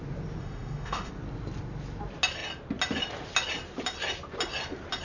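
A kitchen knife at work: a single knock about half a second in, then a quick irregular run of sharp clicks and taps from about two seconds in, over a low hum.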